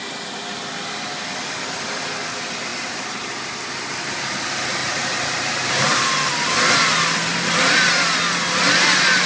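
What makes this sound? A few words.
rotary engine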